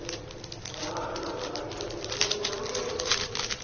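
Crinkly packaging being handled and rustled by hand: a run of quiet, short crinkles that grow busier over the second half.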